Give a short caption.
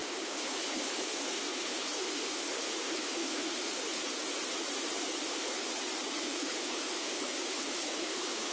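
Waterfall.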